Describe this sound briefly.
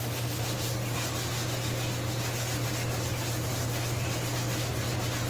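Hand scrubbing of a kitchen floor with a rag or sponge.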